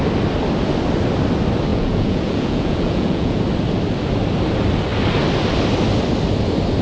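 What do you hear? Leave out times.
Ocean surf breaking on a sandy beach: a continuous wash of waves.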